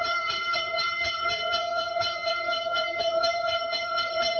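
Temple bells rung rapidly and without pause for the aarti, about four or five strokes a second over a steady ringing tone, with one louder stroke near the end.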